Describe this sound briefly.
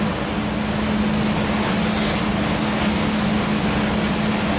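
Steady hum and hiss of a running electric fan.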